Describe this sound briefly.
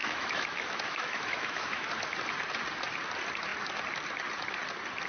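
Audience applauding.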